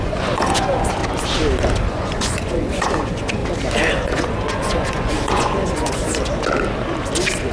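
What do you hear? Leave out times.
Pickleball rally.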